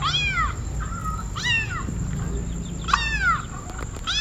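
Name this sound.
kitten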